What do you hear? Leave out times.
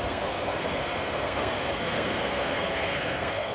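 Handheld hair dryer blowing steadily, a continuous rush of air.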